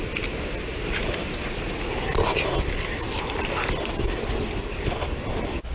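Handling noise from a fishing rod and reel being worked on a kayak, with faint scattered clicks and one sharp knock about halfway through.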